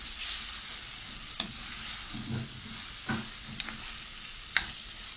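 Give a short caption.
Raw minced chicken sizzling in a pan with fried onions and spices while a metal spoon stirs it.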